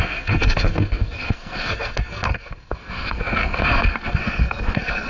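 Water sloshing and slapping against the hull of a Yamaha jet ski sitting with its engine off, heard as irregular low thumps, with a couple of sharp clicks about two seconds in.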